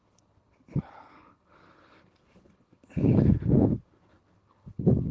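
A man's heavy, effortful breathing: several hard breaths and grunts of exertion, the longest and loudest about three seconds in.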